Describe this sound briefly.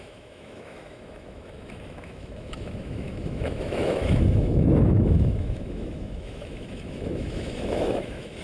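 Skis sliding and scraping over packed snow during a downhill run, with wind rushing over the microphone.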